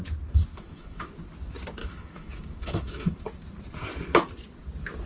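Light clicks and taps of thin laser-cut plywood pieces being picked up and pressed into the slots of a wooden frame, with one sharper click about four seconds in.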